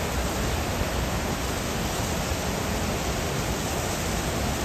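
Water released through a dam's gates, plunging into the churning river below: a steady rushing noise with a low rumble underneath.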